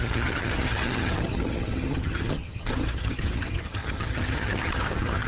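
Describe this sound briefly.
2019 Santa Cruz Bronson mountain bike rolling fast down a dirt singletrack: tyre noise and rattling from the bike, with a few sharp clicks and a steady low rumble on the microphone.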